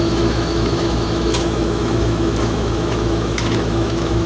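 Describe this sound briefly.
Metal spatulas scraping and spreading ice cream across the frozen steel plate of a rolled-ice-cream machine, over the machine's steady refrigeration hum.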